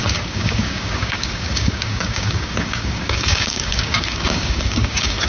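Wood campfire crackling, with scattered sharp pops at irregular intervals over a faint hiss.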